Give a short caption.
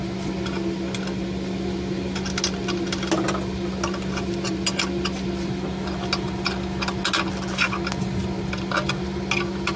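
Scattered light metallic clicks and clinks of steel jig parts being handled and adjusted, over a steady low hum.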